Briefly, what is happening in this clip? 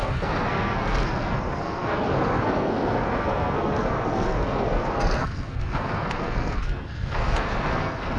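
Wind buffeting the microphone of a camera on a mountain bike descending a dirt trail at speed, with a steady tyre rumble and the bike knocking and rattling over bumps.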